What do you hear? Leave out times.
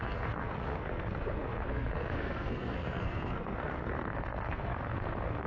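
Heavy rain falling on a rain suit and on the camera close by: a dense, steady crackle of countless drop impacts.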